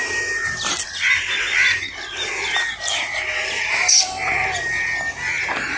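Crows cawing again and again in short harsh calls, with thinner chirps of other birds among them.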